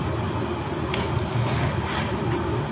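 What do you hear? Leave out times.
Small knife slicing a spring onion on a wooden cutting board.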